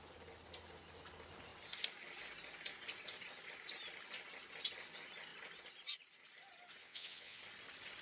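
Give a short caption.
Many brief, high chirps and calls of small finches over a steady hiss of water from a sprinkler.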